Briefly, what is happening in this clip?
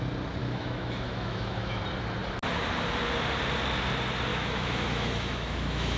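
Supercar engines running at low revs in street traffic.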